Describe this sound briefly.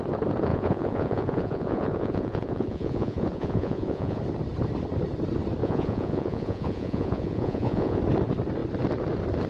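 A passenger train running steadily, with wind buffeting the microphone.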